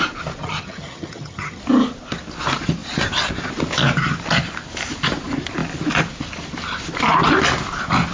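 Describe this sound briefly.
A pug makes a rapid, irregular string of short noises as it plays and paws at a person's leg and foot.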